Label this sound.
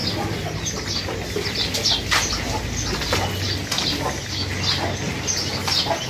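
birds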